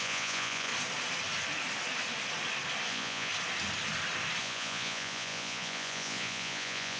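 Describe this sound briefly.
Raw chicken pieces sizzling steadily in hot oil in a steel pot, a rain-like crackle as the meat's water fries off.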